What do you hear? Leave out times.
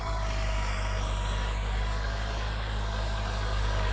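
Massey Ferguson 385 tractor's diesel engine running steadily under load at about 1600–1700 rpm while pulling a cultivator through the soil. It grows steadily louder as the tractor comes closer.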